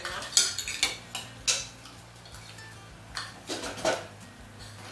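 Metal forks and spoons clinking and scraping on ceramic plates and bowls during a meal: sharp clinks about half a second apart in the first two seconds, a cluster about three to four seconds in, and another near the end. A steady low hum runs underneath.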